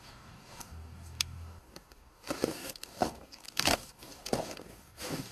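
Footsteps crunching on dry leaves and gravel, five or six evenly paced steps, starting about two and a half seconds in.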